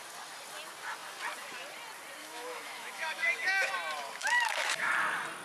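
A dog barks briefly, loud and sharp, about four and a half seconds in, over faint background voices.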